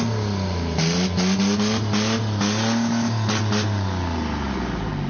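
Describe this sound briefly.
Diesel engine running and being revved.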